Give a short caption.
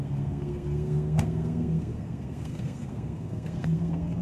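Iveco Daily minibus heard from inside the passenger cabin while driving: a steady engine drone with road rumble, its pitch climbing slowly as the bus picks up speed.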